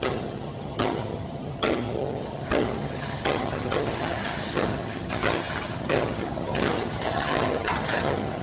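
Tamiya Mini 4WD cars running on a plastic racing track: a steady high hiss with sharp plastic clacks, about one a second at first and more often later.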